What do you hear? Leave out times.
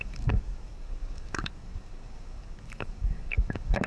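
Water sloshing and splashing around a GoPro action camera dipped underwater beside a kayak, with irregular splashes and knocks over a low rumble.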